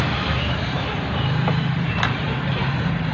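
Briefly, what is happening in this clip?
A few light metallic clicks of a hex key working the bolts on a vacuum pump's pump-head cover during disassembly, with the pump switched off. Under them runs a steady low background hum.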